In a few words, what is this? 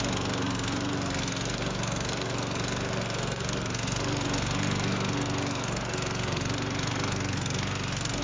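lawnmower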